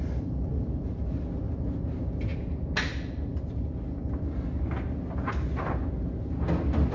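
A single sharp crack or knock about three seconds in, followed by a few softer clicks, over a steady low rumble.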